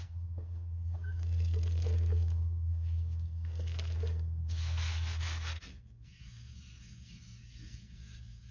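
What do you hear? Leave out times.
A cloth rag scrubbing and wiping grimy metal under an old car's dashboard, in stretches of rubbing noise with quieter handling sounds between.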